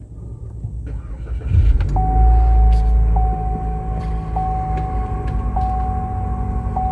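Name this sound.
car engine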